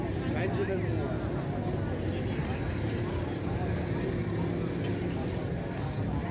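Crowd of people talking on a busy street, voices mixed together, over a steady low hum.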